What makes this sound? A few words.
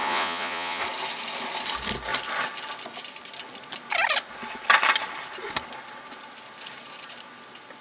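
rain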